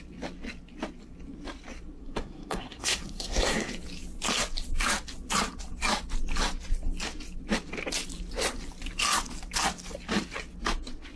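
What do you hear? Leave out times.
Close-miked chewing of crispy fried chicken nuggets.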